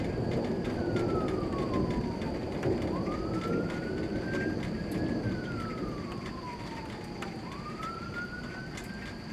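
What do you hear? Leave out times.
Emergency vehicle siren in wail mode.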